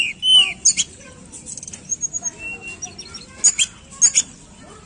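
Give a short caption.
Tledekan gunung songbird singing: phrases of high whistles, fast trills and repeated down-slurred notes, broken by short pauses.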